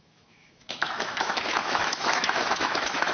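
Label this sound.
snooker balls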